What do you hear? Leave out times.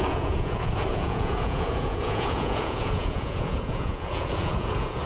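Jetstar Airbus A320-232's IAE V2500 turbofans running as the jet passes close on short final and flares to land.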